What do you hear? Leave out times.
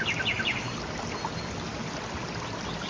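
Waterfall rushing as a steady wash of water noise, with wild birds chirping and calling over it.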